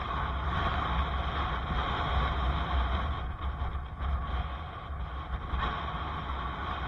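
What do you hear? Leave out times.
Steady wind rumble and road noise on a helmet camera's microphone while riding a bicycle along a city street.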